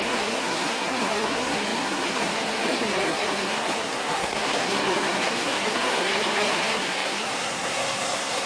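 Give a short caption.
Vintage tinplate toy trains running on metal track, giving a steady, even noise.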